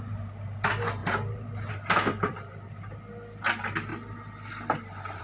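Excavator's diesel engine running steadily while its steel bucket scrapes through soil, with several sharp knocks and clatters about one, two, three and a half and five seconds in.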